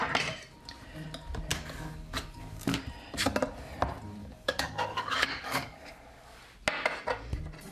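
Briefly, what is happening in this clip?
Metal utensil scraping and clinking inside a tin can of cherry pie filling as the filling is dug out, an irregular run of scrapes and knocks.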